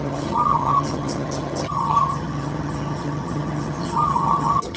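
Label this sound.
animal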